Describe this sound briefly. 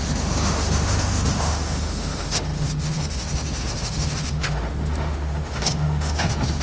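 A linen-faced French-polishing rubber charged with shellac and pumice, rubbed briskly over a veneered wood panel with moderate pressure: a continuous scratchy rubbing as the pumice cuts back the surface and fills the wood grain.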